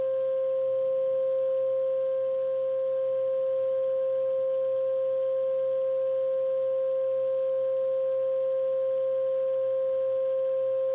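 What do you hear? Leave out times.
A steady 528 Hz 'solfeggio' healing tone, a pure hum held unchanged at one pitch, with a fainter overtone an octave above.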